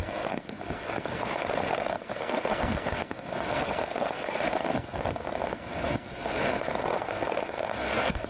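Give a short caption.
A fireworks display.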